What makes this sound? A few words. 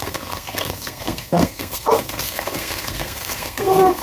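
chicken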